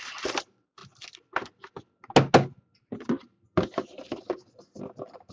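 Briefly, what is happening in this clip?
Cardboard boxes and foil-wrapped card packs being handled.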